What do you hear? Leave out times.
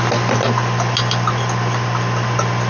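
Glass beer bottle being handled and worked open.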